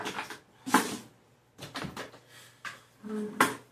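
A few sharp knocks and clatters of things being handled and moved, the loudest one about three and a half seconds in.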